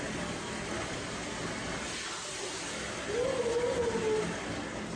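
Bathtub faucet running, water pouring steadily into the tub with a hiss-like rush. About three seconds in, a brief whine rises and falls over the water.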